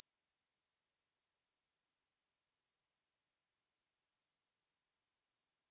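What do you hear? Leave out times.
A pure 7527 Hz sine-wave test tone: one steady, unwavering high-pitched whistle at a constant level.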